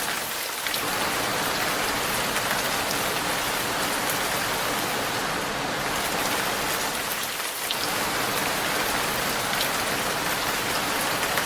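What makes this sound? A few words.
rain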